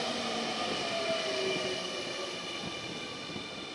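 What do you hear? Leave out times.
Keio 9000 series electric train running into the station and slowing, its motors' whine sliding down in pitch over the rumble of the cars as the sound fades.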